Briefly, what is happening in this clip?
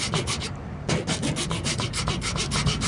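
Rapid back-and-forth sanding strokes on the edge of a plastic tech deck fingerboard, smoothing down the ridge left where a hole was melted through it for a bearing.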